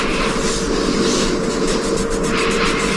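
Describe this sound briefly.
A small cloth rubbed against the glass panels of a stained-glass ceiling light shade, scrubbing off kitchen grime in repeated, uneven strokes.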